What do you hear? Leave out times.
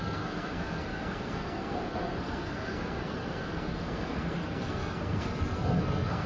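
Running noise inside a Sydney Metro Alstom Metropolis driverless electric train in motion: a steady rumble with a low hum.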